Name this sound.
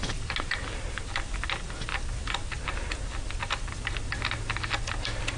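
hand tools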